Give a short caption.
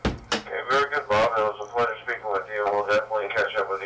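Yaesu FTM-100D's speaker: a steady low hum.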